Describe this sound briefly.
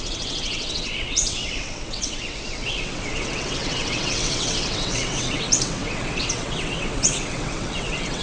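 Birds chirping and singing.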